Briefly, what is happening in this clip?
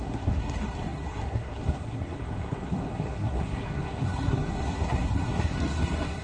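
Train running at speed behind a Class 31 diesel locomotive: steady rumble of the wheels and carriage.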